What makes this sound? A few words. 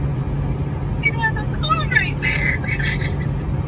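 static noise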